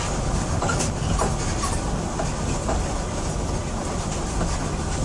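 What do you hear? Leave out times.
Moscow Monorail rubber-tyred train running along its elevated beam, heard from inside the car.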